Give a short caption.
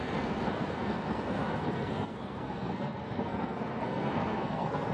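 A long rake of LHB passenger coaches rolling past at speed behind a diesel locomotive: a steady clatter of wheels over rail joints.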